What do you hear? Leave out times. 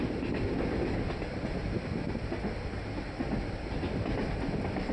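Passenger train running at speed, heard from a carriage.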